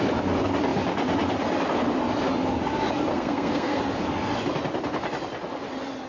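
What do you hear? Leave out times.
A train running on rails.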